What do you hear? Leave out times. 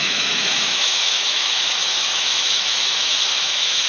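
GWR Castle-class 4-6-0 steam locomotive Clun Castle blowing off steam in a loud, steady hiss.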